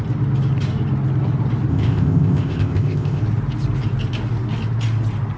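A motor vehicle's engine running steadily close by, a low, even hum, with footsteps on pavement ticking over it.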